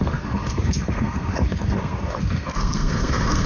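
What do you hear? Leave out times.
A dog gnawing on a bone: faint, irregular crunches and clicks from its teeth on the bone.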